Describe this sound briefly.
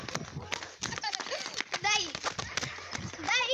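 Children's high, wavering shrieks and cries among running footsteps, with frequent short knocks from handling the phone.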